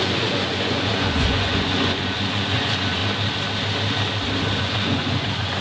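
Belt-driven electric peanut sheller running steadily while shelling peanuts: a constant motor hum under a dense, even rattling noise.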